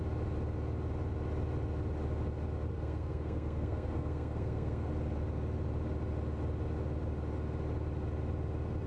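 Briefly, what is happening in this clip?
Piper PA-28's piston engine and propeller droning steadily in flight, heard from inside the cockpit, with an even hum and no change in pitch.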